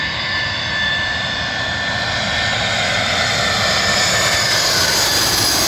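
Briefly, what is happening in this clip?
Airbus A318-111 jet on final approach, its twin CFM56 turbofan engines running at approach power with a steady high whine over a rushing noise.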